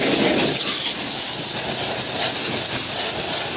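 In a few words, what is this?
pressure washer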